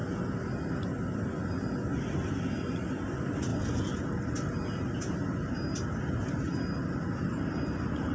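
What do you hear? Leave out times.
Steady engine and tyre rumble heard from inside a passenger bus cruising on an expressway.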